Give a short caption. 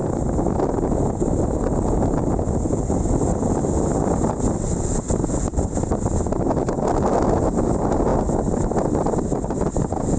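Strong wind buffeting the microphone over rough surf breaking and washing up the shore, a steady dense rumble with no let-up.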